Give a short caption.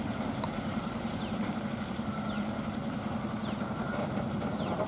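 Ashok Leyland tipper truck's diesel engine running steadily as the loaded truck moves slowly over a wet, potholed road.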